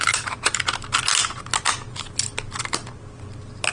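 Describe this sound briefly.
Hands opening and handling a clear plastic clamshell box.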